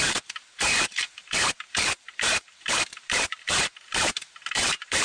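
Cordless drill boring a grid of small drainage holes through a UHMW plastic (puck board) seat base. About a dozen short drill bursts, roughly two a second, each one a hole.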